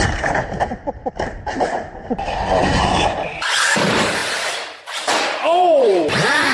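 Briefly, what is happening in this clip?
Large RC monster truck crashing and tumbling on tarmac and concrete, its tyres and body scraping and clattering as it rolls over.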